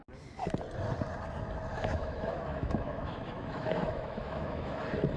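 Pro scooter wheels rolling on smooth concrete: a steady rumble with a faint hum and some wind on the microphone, broken by a few sharp clacks as the scooter goes over ramp edges and joints.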